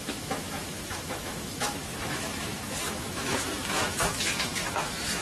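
Cat digging and pawing at litter in a plastic litter box: faint, irregular scrapes and clicks of litter granules, busiest in the middle.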